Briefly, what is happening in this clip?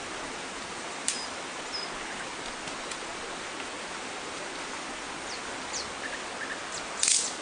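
Dry sticks clacking and snapping as kindling is laid in a stone fire ring: a dozen or so sharp, scattered cracks and knocks. Under them runs a steady rush of stream water, with a few short bird chirps.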